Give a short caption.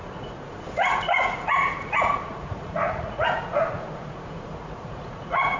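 Hunting hound giving tongue on a hare's scent trail: short barks in scattered clusters.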